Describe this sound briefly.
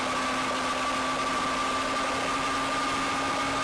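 Motorcycle engine running at cruising speed.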